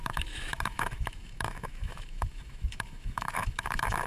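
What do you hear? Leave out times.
Trek Fuel EX full-suspension mountain bike riding over a dirt trail: a continuous rumble of tyres on packed dirt, with many small clicks and rattles from the bike as it goes over bumps.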